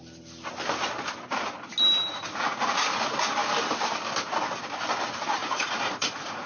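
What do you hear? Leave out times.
Inflated latex balloons rubbing and squeaking against one another as they are handled and pressed into a balloon column, with many small clicks.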